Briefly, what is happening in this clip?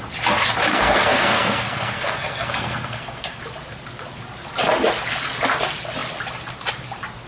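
Water splashing and sloshing in several bursts as a German Shorthaired Pointer swims, over a steady low hum.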